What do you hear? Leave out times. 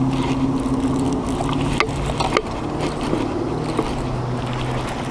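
A steady low mechanical hum runs throughout.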